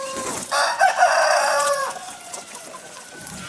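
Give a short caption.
Rooster crowing: a long held crow.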